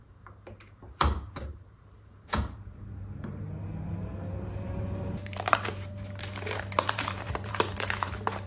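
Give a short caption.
Foil butter wrapper crinkling and rustling as a block of butter is unwrapped by hand, after a few light clicks.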